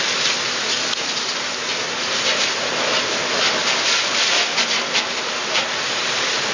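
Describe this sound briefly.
Fire hose stream spraying onto smouldering burnt debris: a steady rushing hiss of water and steam, with a faint steady hum underneath.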